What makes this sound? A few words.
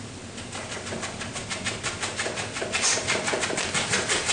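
paintbrush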